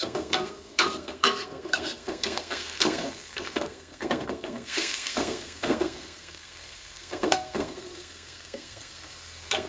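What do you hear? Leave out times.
Spinach stir-frying in oil in a metal wok: a metal spatula scrapes and clacks against the pan over a steady sizzle.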